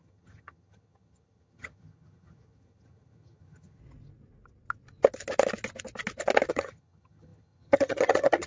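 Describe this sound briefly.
Hands working with banana leaves and a plastic basin of spiced fish: soft rustles and small clicks.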